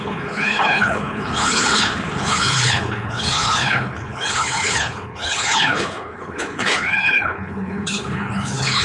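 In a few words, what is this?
kitten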